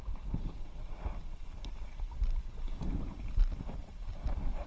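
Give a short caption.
Inflatable kayak being paddled: irregular paddle splashes and knocks against the hull over a constant low rumble on the microphone.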